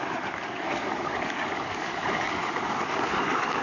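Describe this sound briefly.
Flexible plastic rescue litter dragged over a gravel road.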